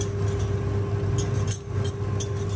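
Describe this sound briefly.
Sugarcane juice machine running with a steady hum, its grooved steel rollers crushing sugarcane stalks with a crackle of small irregular snaps.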